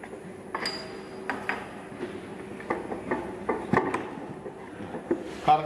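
Scattered light clinks and knocks of a metal theodolite being handled and settled into its wooden storage box, with a brief metallic ping about a second in and a sharper knock near four seconds.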